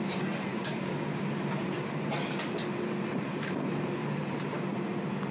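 Airbus A320 cabin noise while taxiing: a steady low hum of the engines and cabin air, with a few light clicks and knocks scattered through it.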